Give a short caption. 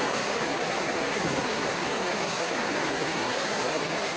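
Steady wash of choppy sea water, an even continuous rush with no single wave standing out.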